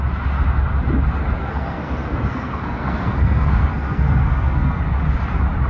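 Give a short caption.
Freight train of double-stack container cars rolling past, with steady steel-wheel-on-rail noise.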